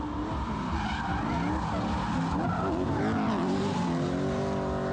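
Two drift cars sliding past in tandem: their engines rev up and down, the pitches crossing each other, over the rushing tyre noise of the slide. The engine note steadies and holds near the end.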